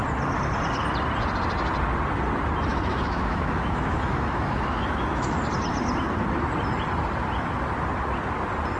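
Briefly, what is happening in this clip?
Short, high-pitched calls of small songbirds, many times and scattered throughout, some in quick series, over a steady low background rumble.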